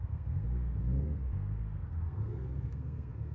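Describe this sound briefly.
Engines and exhausts of a line of sports cars (a Subaru WRX, Mitsubishi Lancer Evolutions and a Nissan GT-R) rumbling as they roll past at low speed.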